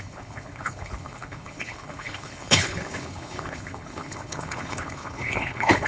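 Pan of chicken and vegetable stew bubbling at a simmer: a faint, steady run of small pops and plops, with one sharp click about two and a half seconds in.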